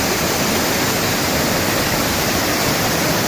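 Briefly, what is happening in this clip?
White water of a mountain stream cascading over rocks down a narrow channel, a steady loud rush.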